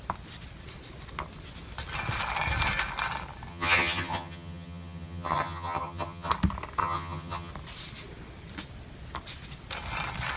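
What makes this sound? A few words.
soap cubes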